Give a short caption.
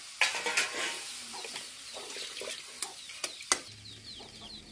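Chickens clucking, with many short, high calls repeated over and over, over the occasional clink and scrape of a metal spatula stirring taro and chicken pieces frying in an iron karahi.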